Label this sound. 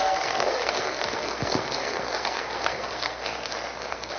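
applause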